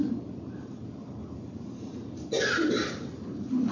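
A person coughing once, a short harsh burst about two and a half seconds in after a quiet pause.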